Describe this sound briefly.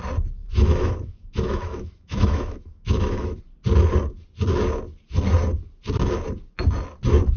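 Eggshells being crushed with a pestle in a stone mortar.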